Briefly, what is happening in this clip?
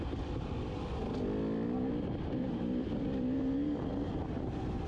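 Dirt bike engine running under load on a rough trail, its pitch repeatedly climbing and dropping as the rider works the throttle.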